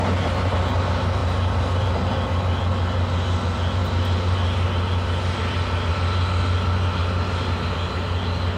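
Distant DE10 diesel-hydraulic locomotive hauling a night passenger train, a steady low engine drone that eases off slightly toward the end as the train moves along.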